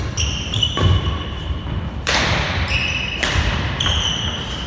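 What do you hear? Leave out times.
Badminton rally on a wooden indoor court.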